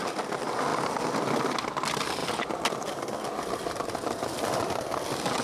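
Skateboard wheels rolling over paving slabs with a continuous rough rumble, broken by a few sharp clacks, the loudest about two and a half seconds in.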